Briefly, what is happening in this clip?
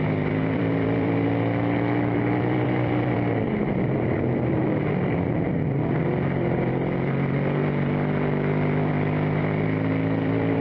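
Dirt-track race car's engine heard from inside the cockpit at full race speed. Its pitch falls as the driver lifts for each turn and climbs again down the straights, several times over.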